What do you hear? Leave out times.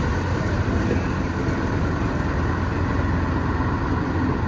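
Road vehicle engines.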